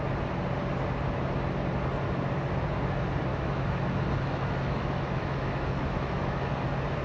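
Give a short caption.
Heavy engines running steadily: a constant low drone and hum.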